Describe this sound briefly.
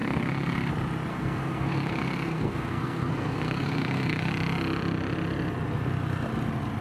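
Motorcycle engines running as several bikes ride along a road, heard from one of the moving motorcycles; the engine note wavers up and down with the throttle.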